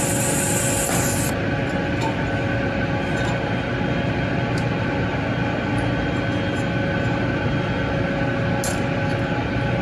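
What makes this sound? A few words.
TIG welder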